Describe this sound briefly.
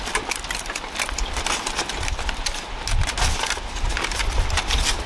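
Thin bamboo strips crackling, clicking and scraping as they are threaded and pulled tight around the rim of a woven bamboo basket.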